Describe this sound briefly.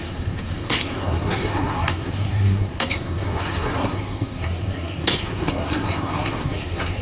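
Metal spoon stirring a thick curry in a large pot: soft sloshing and scraping with scattered sharp clinks of the spoon against the pot, over a low steady hum.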